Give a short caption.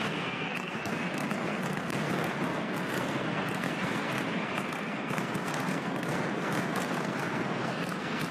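Mascletà: a dense barrage of firecrackers (masclets) going off in rapid succession, the bangs packed so close that they merge into one continuous, steady din.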